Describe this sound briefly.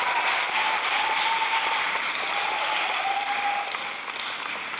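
Audience applause, dense and steady.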